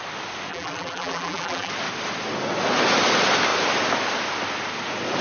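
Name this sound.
sea waves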